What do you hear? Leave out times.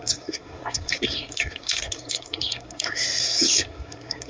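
A person eating rice and fish by hand, with close-up chewing and irregular wet mouth clicks and smacks.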